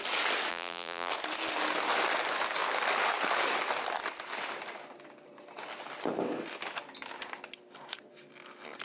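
Plastic shopping bags and wrapping paper crinkling and rustling as they are pulled off a ceramic cookie jar by hand. The crinkling is dense and continuous for about the first half, then thins to scattered rustles, with a single knock about six seconds in.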